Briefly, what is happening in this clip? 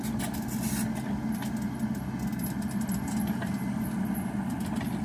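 Wacker Neuson ET65 mini excavator's diesel engine running steadily, driving a hydraulic forestry mulcher whose spinning rotor shreds shrubs and branches in loud spells.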